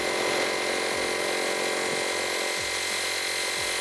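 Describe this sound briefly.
Small air compressor running steadily for an airbrush, with the hiss of air and paint spraying from the airbrush.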